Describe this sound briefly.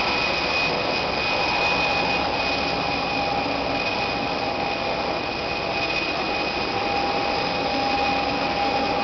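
Steady whine and rush of jet aircraft machinery on an airport apron.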